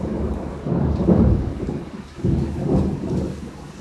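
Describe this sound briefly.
A thunderclap during heavy tropical rain: it breaks out suddenly and loudly.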